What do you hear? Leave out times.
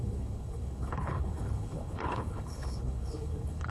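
Hard plastic and metal gear being handled aboard a fishing kayak: a handful of sharp clicks and knocks at irregular intervals.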